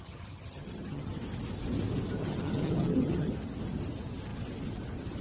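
Muddy floodwater rushing down a street as a torrent, a dense steady rumble that swells a little one and a half to two and a half seconds in.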